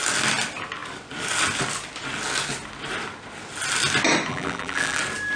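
Potato chips being crushed between the fingers over a wooden cutting board: repeated dry crunching and crackling. A single sharp click comes about four seconds in, and a steady high tone starts near the end.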